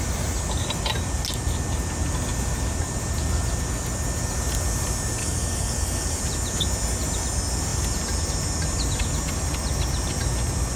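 Steady low hum and high hiss, with a sharp click about one and a half seconds in and a few faint ticks as the yellow charging hose's brass fitting is handled and screwed onto the refrigerant manifold gauge set.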